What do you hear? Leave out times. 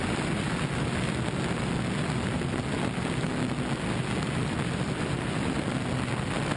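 MikroKopter quadcopter's electric motors and propellers running steadily in flight, heard from its own onboard GoPro: a steady low hum over a rush of air.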